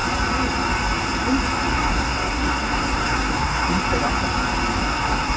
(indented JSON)
{
  "title": "Rhinstraße, Berlin, Germany - Hissing pipes amongst trees, normal & contact mic mix",
  "date": "2020-12-18 15:30:00",
  "description": "Groups of large green heating pipes snake around this area, overhead, at path level and emerging or disappearing underground. An intriguing network. Sometimes they hiss very smoothly. This was a smaller silver pipe recorded normal and with a contact mic simultaneously.",
  "latitude": "52.52",
  "longitude": "13.52",
  "altitude": "51",
  "timezone": "Europe/Berlin"
}